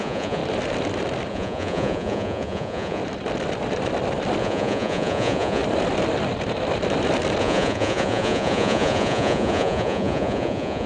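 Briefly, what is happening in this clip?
Motorcycle on the move: wind rushing over the microphone with the engine running underneath.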